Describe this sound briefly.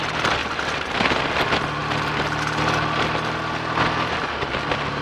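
Freshly rebuilt BSA A65 Thunderbolt's 650cc parallel-twin engine running on the road, its note shifting in pitch a few times, with heavy wind noise on the microphone.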